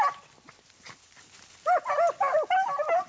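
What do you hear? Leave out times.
Beagles baying as they run a rabbit's track, in short rising-and-falling cries.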